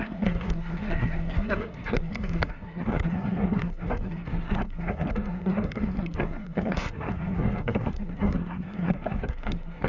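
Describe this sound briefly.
Water rushing and slapping against a kiteboard as it planes across chop, with frequent short knocks as the board hits the waves and wind buffeting the microphone of the GoPro mounted on the board.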